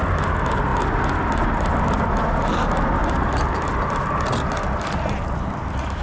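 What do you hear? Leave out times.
Vehicles crossing a road bridge, their tyre noise swelling and fading as each one passes, over a low steady hum.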